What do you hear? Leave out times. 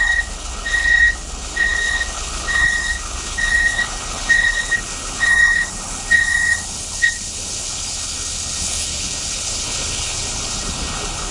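Water-sprinkler tanker truck.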